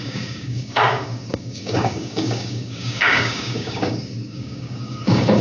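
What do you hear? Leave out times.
Plastic storage bins and drawers being handled and slid, giving about five short scrapes and knocks.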